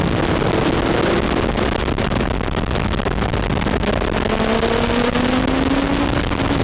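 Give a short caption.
Sportbike engine heard from on board the bike.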